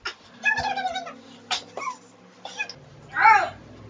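A few short, high, wavering vocal calls, whiny in tone: two about a second in and a longer one rising and falling about three and a half seconds in, with a few light knocks in between.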